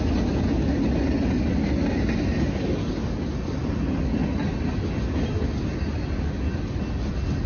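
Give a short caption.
Freight cars of a Union Pacific manifest train rolling past, their steel wheels rumbling steadily on the rails.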